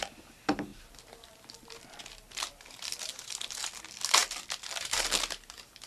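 Foil trading-card pack (Panini Prizm) being torn open and crinkled by hand: scattered crackles that thicken into a dense run of crinkling and ripping, loudest about four seconds in.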